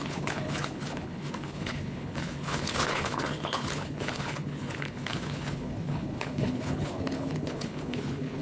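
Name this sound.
baking paper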